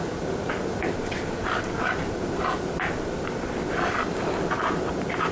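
A long knife trimming the edges of a sheet of puff pastry, heard only as a scatter of faint clicks and short scrapes as the blade meets the worktop.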